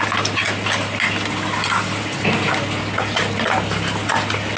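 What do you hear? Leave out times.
Pieces of rohu fish head being rubbed with salt and turmeric by hand in a stainless steel bowl: irregular clinks and scrapes as the fish pieces knock against the steel.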